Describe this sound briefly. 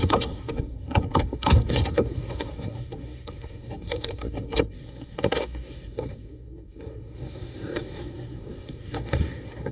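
Clicks, knocks and scraping of hard plastic dashboard trim being hooked out with a wire and handled by hand.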